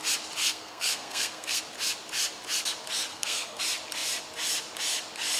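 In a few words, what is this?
spray bottle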